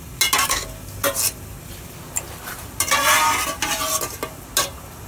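A ladle stirring curry in an aluminium pot, knocking sharply against the pot several times, with a longer swishing scrape through the liquid about three seconds in.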